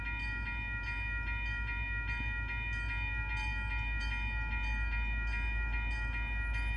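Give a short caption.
A train: a steady deep rumble under several steady high ringing tones.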